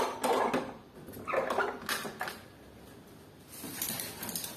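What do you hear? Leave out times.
Chrome swing-bar door guard on an aluminium door being handled: scattered metallic clicks and clatters as the bar is moved and latched.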